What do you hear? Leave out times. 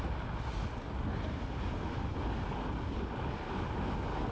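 Steady wind rush and rumble on an action camera's microphone while riding a fat bike over a groomed snow trail, with a few sharp clicks scattered through.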